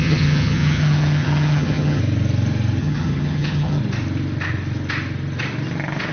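A small engine running steadily nearby, a loud, low pulsing rumble. A few light clicks come in the second half.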